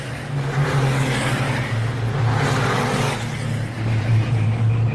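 Racing trucks' diesel engines droning as they run along the track. The low drone drops in pitch about two seconds in, and the engine noise swells twice as trucks go by.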